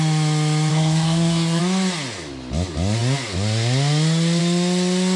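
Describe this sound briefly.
Stihl MS 660 two-stroke chainsaw at full throttle, cutting into a thick tree trunk.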